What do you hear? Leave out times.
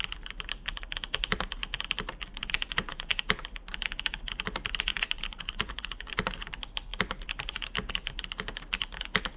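Continuous fast typing on a clear polycarbonate Obliterated75 mechanical keyboard with an FR4 plate, lubed Alpaca linear switches with TX films and JTK Vostok-1 keycaps: a dense, steady stream of keystroke clacks.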